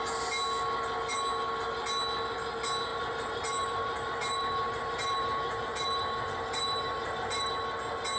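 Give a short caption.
Sound from a model railroad layout with its locomotive models running.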